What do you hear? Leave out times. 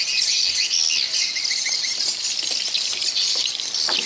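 A dense, steady chorus of high chirping from insects and birds.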